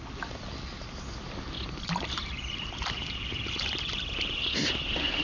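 A hooked young bream splashing faintly at the water's surface as it is drawn in toward the bank, with a few sharp clicks. From about halfway a thin, steady high-pitched whine joins in.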